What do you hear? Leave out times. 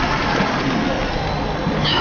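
Mountain bike rolling over a dirt track.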